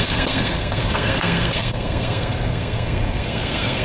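A few light clicks of small metal parts being handled at the engine-to-pump coupler, the sharpest about half a second in, over a low steady hum.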